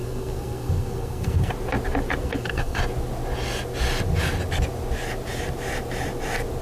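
Hands handling a Royal Kludge RK98 barebone mechanical keyboard. A quick run of small clicks comes about two seconds in, then a series of soft rubbing strokes.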